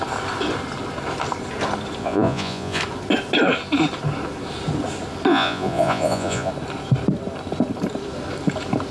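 A lectern microphone being handled and adjusted: scattered knocks and clicks, with a few brief voice sounds such as coughs.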